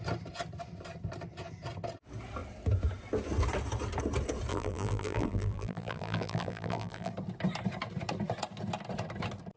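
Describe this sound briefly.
Old kitchen faucet's large mounting nut being spun off its threaded shank by hand under the sink: a dense run of small scraping clicks over a low rumble of handling.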